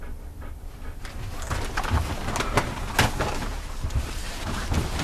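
A few sharp clicks and knocks from a metal apartment mailbox being shut, with paper mail rustling.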